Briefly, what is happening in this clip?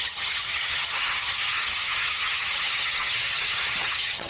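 Boiled chicken pieces deep-frying in hot oil in a wok, a steady sizzle with scattered crackling spatter.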